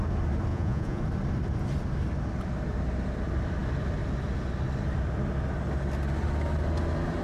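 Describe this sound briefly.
Car engine running and road noise heard from inside the car's cabin while driving, a steady low drone.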